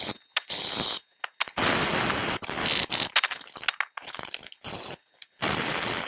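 Sargent plane blade being honed on a wet sharpening stone: a gritty scrape with each stroke, about one stroke a second, with short gaps between. The edge is still being worked because the marker ink on its very tip shows that part is not yet being honed.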